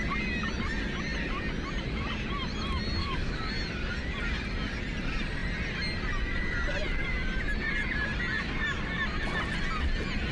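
A flock of birds calling without a break, many short overlapping calls crowding over each other, above a low steady rumble.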